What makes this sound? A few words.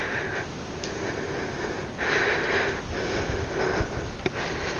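breathing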